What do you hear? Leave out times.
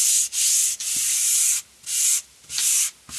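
A small hand tool rubbed back and forth over the back of a sheet of paper laid on a gelli plate: dry, hissing strokes, about ten in a steady rhythm. The paper is being burnished onto the painted plate to pull a print.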